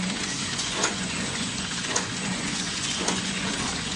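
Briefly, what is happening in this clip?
Horizontal pillow-bag flow-wrap packing machine running steadily.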